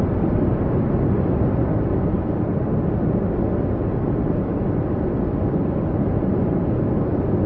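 A steady low rumble with no clear pitch, even in level, that cuts off abruptly near the end.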